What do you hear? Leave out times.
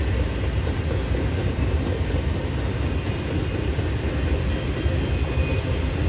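Double-stack intermodal freight cars rolling past: a steady, loud rumble of steel wheels on the rails.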